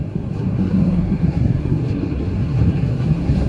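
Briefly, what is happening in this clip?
Small motorcycle engine running as the bike rides up a dirt track, getting louder as it approaches.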